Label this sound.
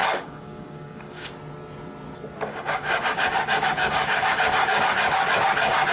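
file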